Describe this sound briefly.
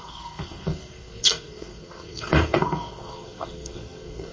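A few knocks of glass bottles being set down on a table.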